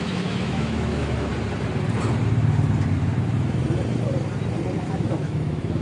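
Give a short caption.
Street traffic noise: a motor vehicle engine running steadily close by, with passing traffic and indistinct voices.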